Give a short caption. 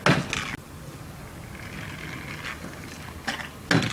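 Stunt scooter riding on concrete.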